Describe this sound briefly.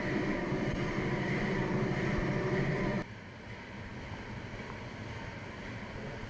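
Twin-cylinder steam engine of a sidewheel paddle steamer running, its crankshaft turning with dense mechanical noise.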